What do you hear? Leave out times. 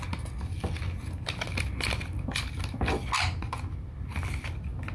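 White plastic spoon stirring and scraping in a plastic tub, mixing powdered baby-bird formula with warm water into a paste: irregular soft taps and scrapes over a steady low hum.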